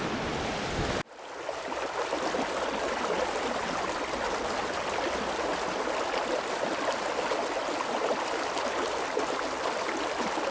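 River water running steadily over stones, with a sudden break about a second in before the flow continues.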